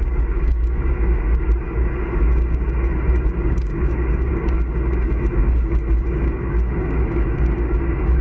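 Wind buffeting the microphone of a handlebar-mounted camera on a moving road bike, heard as a loud, steady low rumble, with the hiss of the tyres rolling on asphalt underneath.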